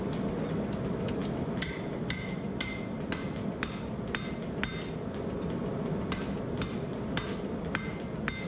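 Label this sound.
blacksmith hammer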